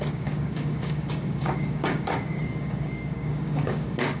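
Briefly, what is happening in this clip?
Deck of tarot cards being shuffled and handled by hand.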